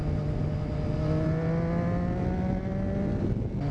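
Motorcycle engine pulling under acceleration, its pitch climbing steadily, then a brief break near the end as the rider shifts up a gear, and it comes back at lower revs. Wind rushes over the microphone throughout.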